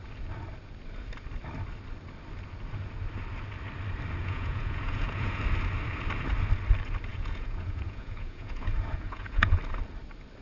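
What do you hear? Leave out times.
Mountain bike descending a rough dirt forest trail: a steady rumble of tyres on the ground and wind on the camera microphone, with sharp clacks from the bike over bumps.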